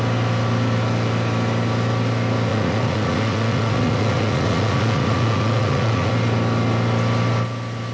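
Boat motor running at a steady speed, a constant low drone that drops slightly in level near the end.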